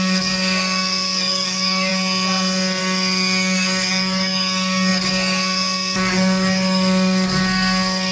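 CNC wood-carving machine running, its spindle motor giving a steady whine while the cutter works the wood. The cutting noise grows heavier about five and a half seconds in.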